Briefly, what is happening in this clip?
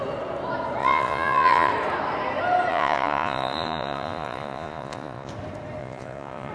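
Youth soccer players and spectators shouting and calling out during play, with scattered sharp thuds of the ball being kicked.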